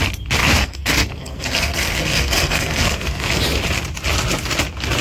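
Clear plastic bag crinkling and rustling as a steering knuckle is unwrapped from it by hand, with a cluster of sharper crackles about half a second in.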